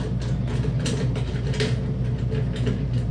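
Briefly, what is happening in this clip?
Light clicks and scrapes of a metal bracket and its thumb screw being pushed into place and turned by hand against a sheet-metal monitor chassis, over a steady low hum.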